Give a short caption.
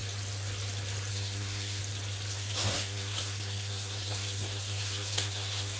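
Ham slices sizzling in a frying pan on an induction hob, a steady hiss with a low steady hum underneath.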